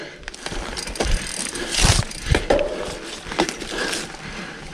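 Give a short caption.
Mountain bike being ridden over rough ground: tyre noise on the trail with irregular clicks and rattles from the bike's chain and drivetrain.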